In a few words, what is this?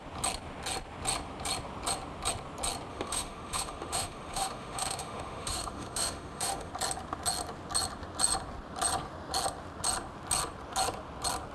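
ratchet wrench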